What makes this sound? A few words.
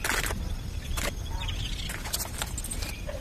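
clicks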